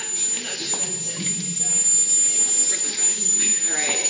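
A steady high-pitched squeal held on one pitch, edging slightly higher near the end, over a woman's speech.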